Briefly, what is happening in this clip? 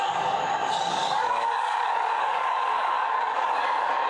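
Futsal match play in a sports hall, with a steady, loud high hum running under it throughout.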